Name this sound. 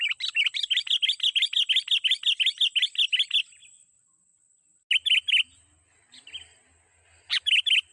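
bulbul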